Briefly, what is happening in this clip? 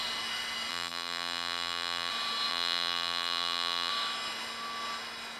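EMAX 2204 brushless miniquad motor spinning at a steady speed with a steady whine, while a flat file held lightly against its spinning aluminium bell scrapes off metal to balance the out-of-balance bell.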